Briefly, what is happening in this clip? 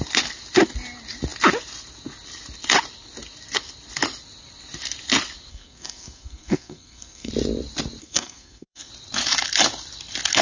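Grass and weed stalks being pulled up by hand, the roots ripping out of dry soil.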